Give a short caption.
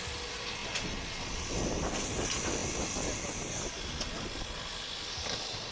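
Hydraulic rescue tool and its motor-driven power unit running steadily while the tool works on a car door, with several sharp metallic cracks from the bodywork.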